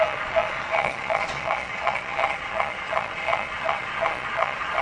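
Wax cylinder phonograph playing back through its horn: a thin, narrow-band hiss of surface noise with a regular pulsing crackle about four times a second.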